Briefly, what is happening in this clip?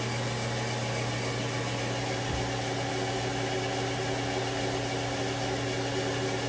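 Steady electrical and mechanical hum of a powered-up Haas SL-30 CNC lathe: a low drone with a few steady higher tones over a hiss, and a few faint knocks along the way.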